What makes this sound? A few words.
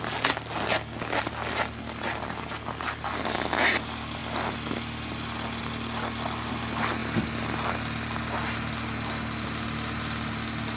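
car engine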